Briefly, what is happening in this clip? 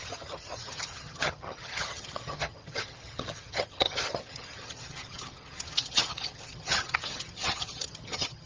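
Hands kneading and squeezing slime loaded with foam microbeads.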